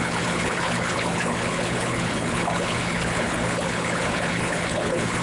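Pond water trickling and bubbling steadily, with a low steady hum underneath.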